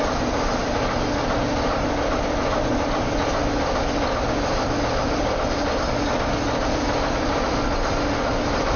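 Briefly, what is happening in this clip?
Diesel locomotive engine running with a steady drone. It grows a little louder.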